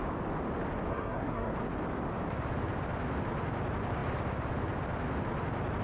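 Steady wind rush on a bike-mounted camera's microphone while riding a road bike at speed, with a low rumble.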